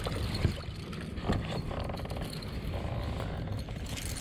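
Wind rumbling on the microphone and water lapping against a plastic kayak's hull, with a couple of sharp knocks from gear being handled about a half and one and a half seconds in.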